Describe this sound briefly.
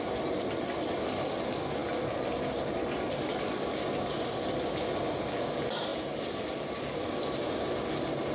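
Pieces of pork frying in a steel wok with a steady sizzle.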